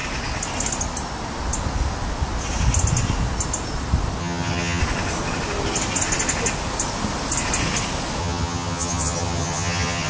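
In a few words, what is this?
bird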